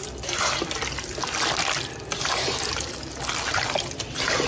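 Wet, irregular squelching of a hand kneading and squeezing raw chicken pieces through a spice marinade in a pot, with small knocks of the pieces against the pot.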